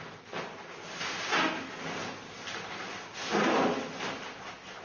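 Nylon fabric of a Sea to Summit eVent compression dry sack rustling and swishing as it is handled with towels packed inside. Two louder swishes come about one and a half seconds in and, loudest, about three and a half seconds in.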